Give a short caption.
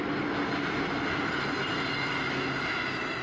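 Electric passenger train running past: a steady rumble with whining tones that slowly drop in pitch as it draws away.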